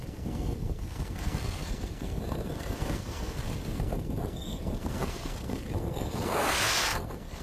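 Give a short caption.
Wind buffeting the microphone of a skier's camera during a fast downhill run, with a low rumble throughout as the skis run over packed snow.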